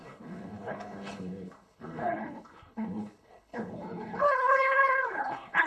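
Ibizan hounds play-fighting, growling in low pitched stretches, with one drawn-out high whining call about four and a half seconds in that rises, holds and then falls.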